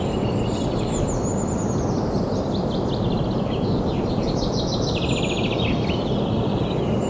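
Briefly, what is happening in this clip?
Several songbirds singing, with short chirps and trilled phrases coming again and again, over a steady low rushing background noise of open countryside.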